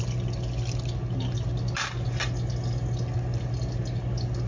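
A pot of mung bean soup bubbling on the stove while water is poured into it from a cup, over a steady low hum. Two sharp knocks come about one and a half and two seconds in.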